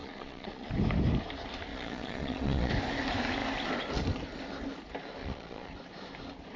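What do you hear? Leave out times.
Hardtail mountain bike (BMC Twostroke AL 2) riding a dirt singletrack: wind noise buffeting the microphone over a rolling rush.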